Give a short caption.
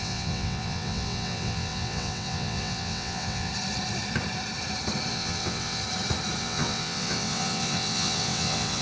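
Steam locomotive drawing its train past at close range.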